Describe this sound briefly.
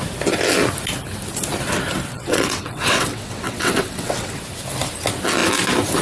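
A hand rubbing and patting over carpet and a plastic chair mat and shifting cables and connectors, with a few light knocks.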